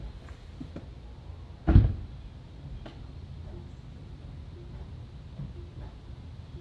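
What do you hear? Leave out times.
Car door and cabin handling sounds.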